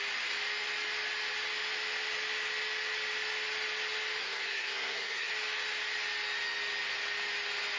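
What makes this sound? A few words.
table saw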